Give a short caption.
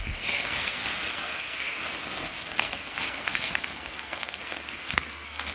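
Airblown inflatable's blower fan running as the nylon figure fills with air, with the fabric rustling and crinkling.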